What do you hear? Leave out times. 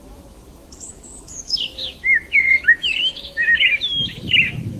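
Songbirds chirping and trilling in quick bunches of short, high calls and rapid repeated notes, with two brief lulls.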